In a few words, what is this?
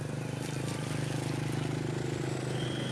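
motorcycle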